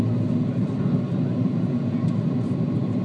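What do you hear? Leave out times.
Steady cabin noise inside an Airbus A330-200 on descent: a low, even rumble of the engines and airflow, with a faint steady tone above it.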